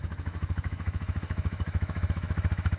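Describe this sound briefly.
Yamaha Majesty S scooter's 155 cc single-cylinder engine idling steadily just after starting, heard through an SP Tadao Power Box Full S stainless-steel aftermarket exhaust.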